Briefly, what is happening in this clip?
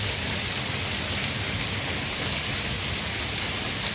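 Heavy wind-driven rain in a severe thunderstorm, pouring onto and off a house's roof edge and gutter as a steady, dense hiss.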